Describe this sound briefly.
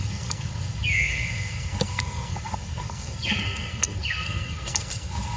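Three high-pitched whistled animal calls.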